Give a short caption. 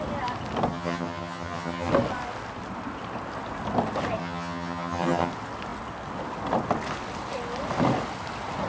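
A rowing eight racing past.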